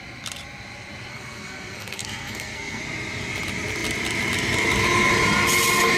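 A train approaching on the line, growing steadily louder until it is close about six seconds in, with a high steady whine over the rumble of its wheels.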